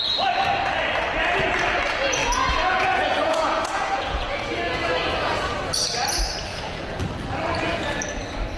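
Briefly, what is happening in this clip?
A basketball being dribbled on a hardwood gym floor, with the voices of players, coaches and spectators echoing through the large gymnasium.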